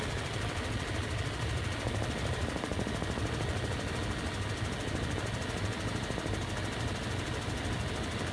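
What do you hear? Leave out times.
Helicopter in flight heard from on board: loud, steady rotor and engine noise with a rapid pulsing beat and a deep low rumble.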